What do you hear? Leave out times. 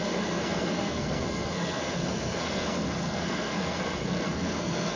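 Green Mamba jet car's jet engine running stationary with afterburner lit, a loud, steady roar blasting flame.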